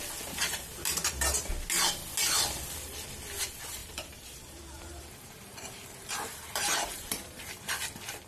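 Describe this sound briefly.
Steel spatula stirring and scraping a thick masala paste of ground poppy seed around a wok, with irregular scrapes and clacks against the pan. The paste sizzles in hot oil as the masala fries.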